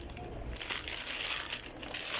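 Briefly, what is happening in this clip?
Clear plastic wrapping crinkling as hands handle and unwrap a microphone.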